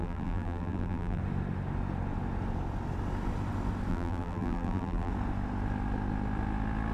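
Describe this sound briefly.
KTM 390 Duke's single-cylinder engine running without its exhaust muffler while riding at road speed, the note rising and falling with the throttle and gears, over steady wind noise.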